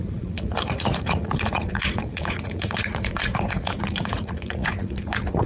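Pug chewing a mouthful of soft crumbly food and licking its lips, a quick irregular run of small wet clicks and smacks.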